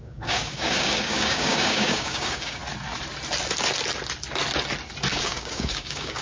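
Plastic packaging crinkling and rustling as a folded garment is slipped into a clear poly bag and handled beside a white poly mailer, with a few short sharp crackles past the middle.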